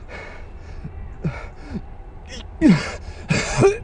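A man gasping for breath in short, ragged gasps, some with a brief falling moan in the voice, growing louder in the second half: an acted dying man's last breaths.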